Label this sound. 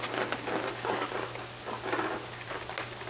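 kitten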